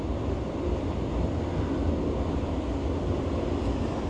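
Steady rush of water flowing through a concrete spillway basin, with low wind rumble on the microphone.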